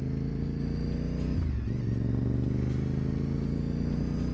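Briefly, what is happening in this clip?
2004 Honda RC51 SP2's 1000 cc V-twin engine pulling the bike up through the gears.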